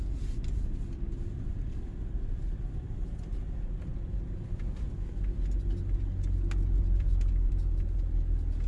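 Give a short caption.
Car driving slowly over a rough dirt track, heard from inside the cabin: a steady low rumble of engine and tyres, with scattered short clicks and rattles.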